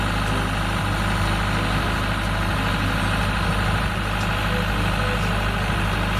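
Engine of a Tadano aerial-platform bucket truck running steadily at idle while its hydraulic boom holds and lifts the bucket.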